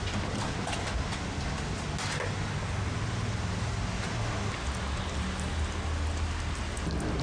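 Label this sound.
kitten lapping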